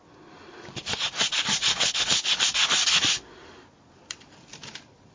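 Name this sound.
sandpaper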